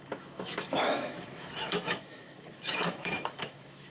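Cast-iron bench vise being worked to crush plastic strimmer line flat, giving several sharp metallic clinks with a short ringing tail, spread over the last couple of seconds.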